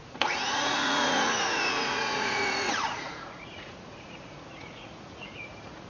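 Ryobi electric pressure washer switched on: its motor starts suddenly, runs for about two and a half seconds with its pitch slowly sagging as pressure builds, then shuts off abruptly, as the pump reaches pressure with the trigger closed.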